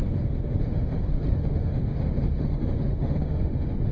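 Motorcycle riding at highway speed: a steady engine drone under constant wind rush on the microphone.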